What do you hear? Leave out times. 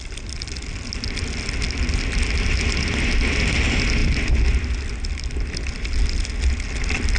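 Wind rumbling on the microphone during a fast ride down a powder run, over a steady hiss of snow under the rider's edges.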